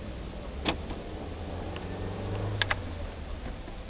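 Car driving, heard from inside the cabin: a steady low engine and road rumble that swells slightly near three seconds in, with two sharp clicks, about a second in and near the three-second mark.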